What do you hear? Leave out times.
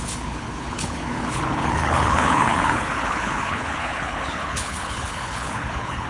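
Road traffic on a city street: a steady rush of cars and engines.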